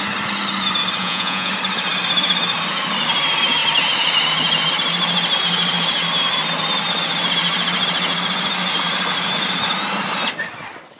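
Power Wheels ride-on's electric drive motors and gearboxes whining steadily under load as the tracked snowmobile conversion drives through snow, the pitch wavering slightly. The whine cuts off suddenly near the end.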